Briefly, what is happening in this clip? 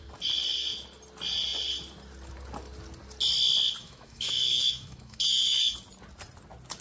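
Fire alarm horns sounding the temporal-three evacuation pattern: three short honks, a pause.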